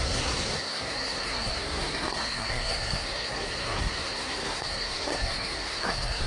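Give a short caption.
Steady chorus of insects, crickets or similar, a constant high-pitched buzz.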